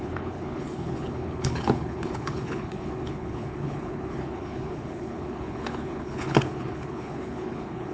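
Scattered light clicks and taps of plastic candy-lipstick tubes being handled and set into a cardboard display box, the sharpest about two seconds in and again about six and a half seconds in, over a steady low hum.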